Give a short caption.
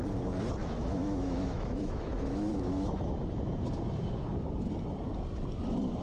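Yamaha YZ250 two-stroke dirt bike engine under hard riding, its revs rising and falling again and again as the rider works the throttle through the gears, heard close-up from a camera mounted on the bike over a steady loud rumble.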